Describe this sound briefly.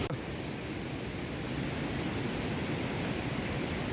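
Steady rush of water from a rain-swollen river.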